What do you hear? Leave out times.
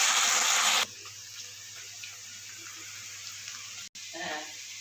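Chopped onions and ginger-garlic sizzling in hot oil in a kadai, stirred with a steel ladle that scrapes and clacks against the pan.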